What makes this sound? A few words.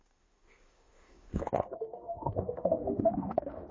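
water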